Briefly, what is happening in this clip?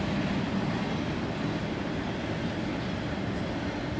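CSX double-stack intermodal freight cars rolling past: a steady, loud noise of steel wheels running on the rails.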